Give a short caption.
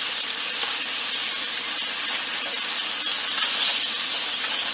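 Butter sizzling as it is spread with a spoon over a paratha frying on a hot tawa: a steady high hiss, with a few light clicks.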